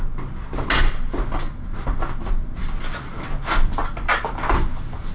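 Handling noise: a scatter of light clicks and knocks, with one sharper knock about half a second in and two more near the end.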